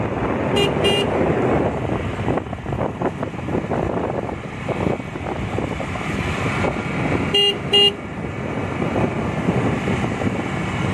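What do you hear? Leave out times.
Wind buffeting the microphone and road noise on a moving scooter.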